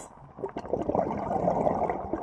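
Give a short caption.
Scuba diver breathing underwater through a demand regulator.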